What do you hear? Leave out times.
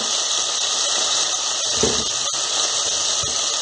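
Oil and butter sizzling steadily in a steel pot as whole spices, garlic and ginger fry. Later on, a wooden spoon stirring knocks against the pot.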